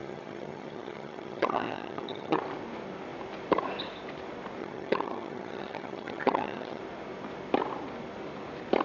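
Tennis rackets striking the ball in a rally, seven sharp hits about every second and a quarter, over a steady low hum.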